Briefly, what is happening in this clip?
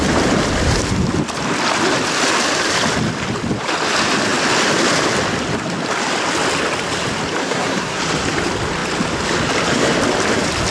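Steady rushing wash of water and wind, with wind buffeting the microphone, as a high-speed passenger ferry cruises past.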